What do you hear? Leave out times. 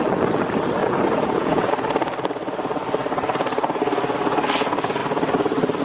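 Westland Sea King helicopter flying low overhead, its main rotor beating rapidly and steadily over the running noise of its twin turboshaft engines.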